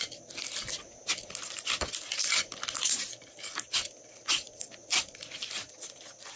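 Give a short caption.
Glossy slime being stretched, folded and squeezed by hand, giving irregular sticky clicks and pops.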